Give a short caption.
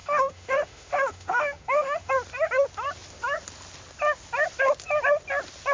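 Beagle hounds baying on a rabbit's track.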